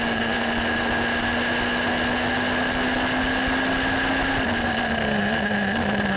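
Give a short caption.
Ligier JS53 EVO2 sports prototype's engine at racing speed, heard from the cockpit.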